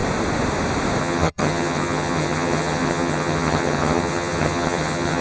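Steady, even hiss of room tone, cutting out completely for an instant about a second in.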